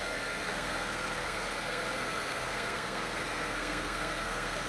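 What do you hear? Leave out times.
Car engine idling steadily with a newly installed 320-amp Ohio Generator high-output alternator on its belt.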